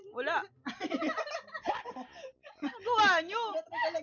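Young people's voices giggling and laughing with snatches of talk, loudest in a high-pitched burst of laughter about three seconds in.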